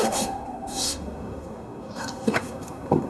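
A scrub brush rasping briefly on a cast iron skillet, followed by three sharp metallic knocks and clinks of the pan being handled in the second half, the last the loudest.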